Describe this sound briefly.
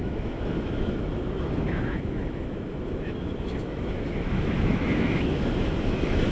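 Wind rushing over a camera microphone during a tandem paraglider flight.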